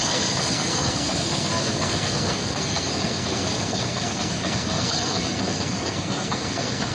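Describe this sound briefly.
Steam-hauled passenger train going by: a Bulleid light Pacific locomotive and its coaches, wheels clicking over the rail joints, with hissing steam. The sound is steady throughout.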